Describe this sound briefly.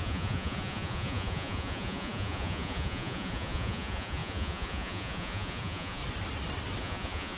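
Steady heavy rain.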